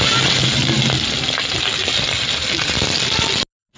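Green chillies sizzling in hot oil in a kadhai: a steady hiss with a few sharp clicks. It cuts out for a moment near the end, then starts again as a spatula begins stirring.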